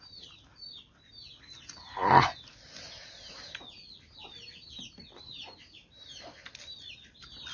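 Chicks peeping: a steady run of short, high, falling peeps, about two or three a second. A brief louder noise breaks in about two seconds in.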